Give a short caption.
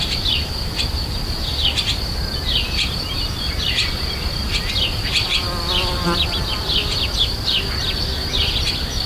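Outdoor ambience with a steady high-pitched insect trill, typical of a singing cricket, and irregular short chirps just below it over a faint low rumble.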